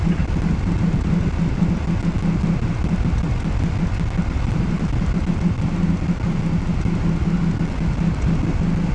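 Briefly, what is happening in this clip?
Steady low hum of a car heard from inside its cabin in stop-and-go traffic: engine and road noise with a constant low drone.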